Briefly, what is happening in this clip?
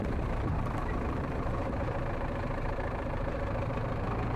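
GAZ-66 off-road truck's engine running at low speed as it crawls along a rough forest track, steady and loud.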